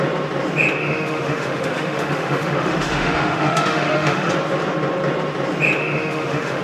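Steady din of an ice hockey arena during play, with faint clicks and two brief high chirps, one about half a second in and one about five and a half seconds in.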